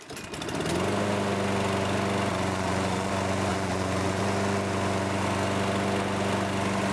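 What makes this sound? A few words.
lawn mower engine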